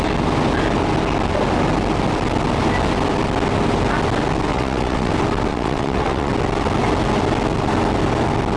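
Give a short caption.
A small ferry boat's engine running steadily underway, a constant low drone, with wind buffeting the microphone.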